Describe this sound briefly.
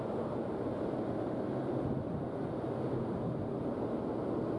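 Steady wind rushing over the microphone, mixed with the wash of sea water along a moving ferry.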